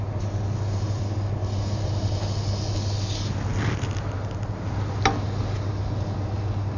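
A hiss of something being rubbed over a hot ridged grill pan, lasting about three seconds. About five seconds in there is a single sharp knock as the pan is moved on the hob. A steady low hum runs underneath.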